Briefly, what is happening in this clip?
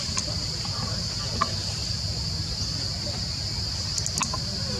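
Steady high-pitched drone of forest insects, over a low steady rumble. It is broken by a few sharp clicks.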